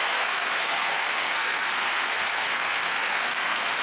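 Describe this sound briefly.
Large convention audience applauding steadily after a line of a speech, with two short whistles just after the applause begins.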